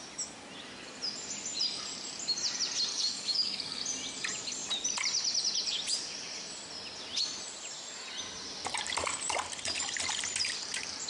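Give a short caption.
Birds chirping and singing in high, rapid trills throughout.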